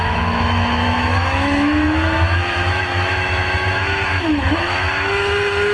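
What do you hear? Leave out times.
In-car sound of a winged sprint car's engine on a dirt oval.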